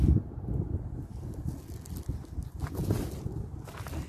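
Wind rumbling on the microphone, loudest in the first half-second and then lower and steady.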